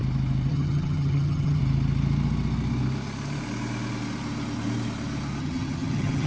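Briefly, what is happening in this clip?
Chevrolet Colorado ZR2 pickup's engine running at low revs as the truck crawls over a rock ledge, its note changing several times as throttle is fed in and eased off.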